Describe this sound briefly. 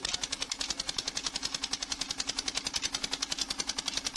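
Petter single-cylinder stationary diesel engine running steadily on pure jatropha oil, with a rapid, even beat of firing strokes.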